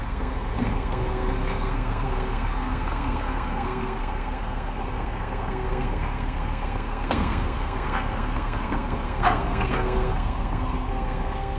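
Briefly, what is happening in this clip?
Heavy trucks' diesel engines idling.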